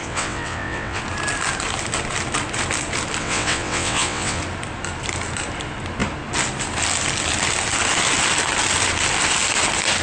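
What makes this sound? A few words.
plastic bag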